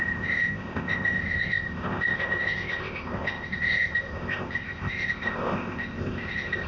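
Freight cars rolling slowly past, their steel wheels giving a high, wavering squeal that comes and goes every half second or so over a low rumble, with scattered clacks from the wheels on the rails.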